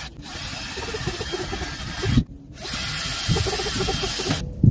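Power drill running in two bursts of about two seconds each, with a short pause between, working on a sheet-metal panel that is going over a van window opening. A short low knock follows near the end.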